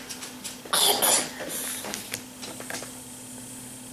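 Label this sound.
table knocks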